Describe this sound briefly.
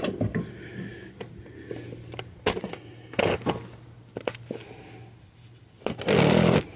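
Handling noises as a new strut-and-spring assembly is worked up into place in the wheel well: scattered light knocks and clicks of metal parts touching.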